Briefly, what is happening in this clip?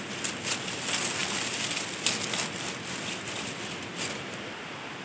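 Open wood fire crackling.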